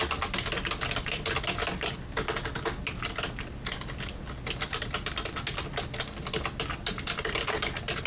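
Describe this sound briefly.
Typing on a computer keyboard: quick runs of key clicks broken by brief pauses, as a chat message is typed.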